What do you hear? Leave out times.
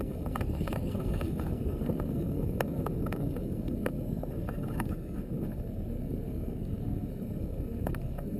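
ATV engine running as the quad drives over a snow-covered track, heard as a steady, muffled low rumble with scattered small clicks and rattles.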